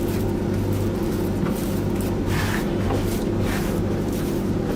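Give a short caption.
Soft, faint brushing and patting of hands rolling a tahini-spread dough sheet into a log on a wooden board, over a quiet steady hum.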